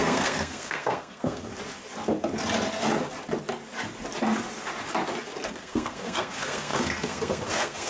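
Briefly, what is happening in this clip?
Extrema Ratio Task C knife cutting and tearing through a corrugated cardboard box in repeated long strokes, with the cut cardboard scraping and rustling. The blade is drawn with pull and pressure so the box falls apart in shreds.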